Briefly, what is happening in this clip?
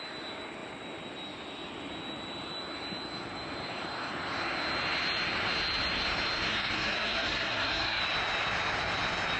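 Jet engines of an Airbus A330-200 airliner on final approach passing close by.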